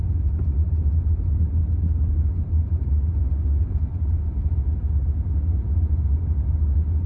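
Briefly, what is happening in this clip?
A car driving along a gravel road, heard from inside the cabin: a steady, loud, low rumble of engine and tyres on gravel.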